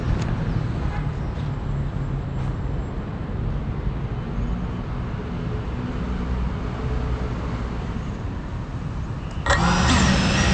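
A low steady rumble. About nine and a half seconds in, an FPV quadcopter's motors spool up suddenly into a loud whine whose pitch wavers up and down with the throttle as it lifts off.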